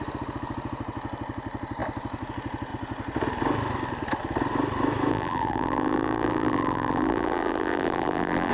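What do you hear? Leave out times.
1996 Kawasaki KLR250's single-cylinder four-stroke engine, being ridden along a dirt trail.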